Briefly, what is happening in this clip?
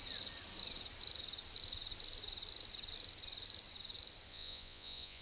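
A cricket chirping.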